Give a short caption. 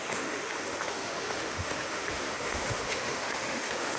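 Water running steadily in a small stream, with a few faint, scattered ticks over it.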